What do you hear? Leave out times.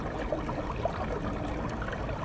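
River water flowing, heard through a camera held underwater in the stream: a steady rush with dense fine crackling and bubbling, and a low rumble underneath.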